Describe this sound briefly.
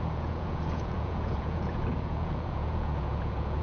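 Jeep driving along a mountain road, heard from its hood: a steady low engine drone mixed with tyre and road noise.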